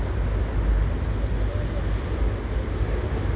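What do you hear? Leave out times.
Wind rumbling on the microphone over the wash of inlet water.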